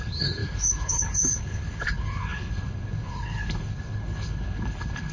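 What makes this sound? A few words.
monkey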